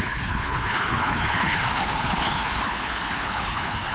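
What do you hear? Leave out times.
Strong wind buffeting the phone's microphone in an irregular low rumble, over road traffic passing nearby.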